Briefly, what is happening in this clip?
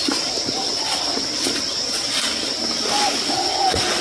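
Outdoor ambience: a steady high insect drone, with a bird repeating short arched call notes in small groups.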